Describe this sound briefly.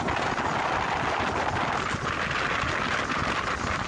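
Diesel-hauled passenger train running at speed: a steady rush of wheels on rails and wind past the microphone, heard from on board.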